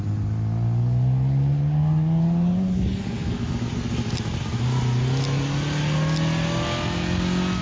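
Sports-car engines accelerating away. First a Mazda RX-7, its note rising steadily. Then, about three seconds in, an MGA roadster's four-cylinder engine pulls away, its note climbing and then dropping near the end.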